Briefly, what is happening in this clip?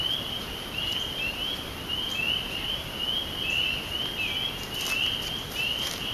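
A chorus of frogs calling.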